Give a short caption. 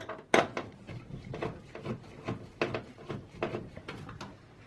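Scattered clicks, knocks and rattles of cable connectors being unplugged and wires handled inside an HP Compaq Pro desktop's metal case.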